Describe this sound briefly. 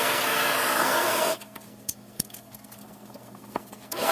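Twist drill in a vertical milling machine cutting into a metal index plate in two pecks.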